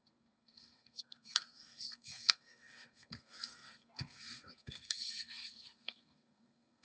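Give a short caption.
A sheet of origami paper being folded and creased by hand: crisp rustles, sliding and crinkling as fingers press the folds flat. The sounds come and go, with short pauses between folds. A faint steady hum lies underneath.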